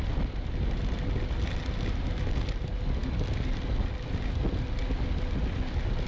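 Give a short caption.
Wind buffeting the microphone of a camera on a moving bicycle: a loud, steady low rumble, with occasional sharp knocks.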